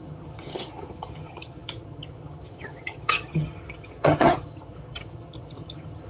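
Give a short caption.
Close-miked eating: chewing with scattered short clicks and taps of a fork on a plate, over a steady low hum.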